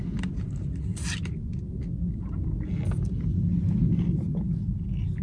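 Steady low rumble inside a car, with faint clicks and a brief hiss about a second in as a drink is sipped from a plastic cup.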